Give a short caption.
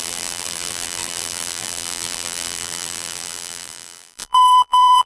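A steady hiss of noise fades in, holds, and fades away.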